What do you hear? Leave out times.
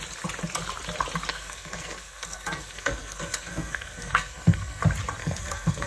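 Eggs frying in hot oil left over from frying bacon: a steady sizzle full of quick pops and crackles. A slotted spatula moves and taps in the pan among the eggs.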